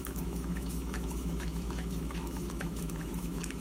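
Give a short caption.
A husky licking and smacking peanut butter off a metal spoon: faint, irregular wet mouth clicks and chewing sounds over a steady low hum.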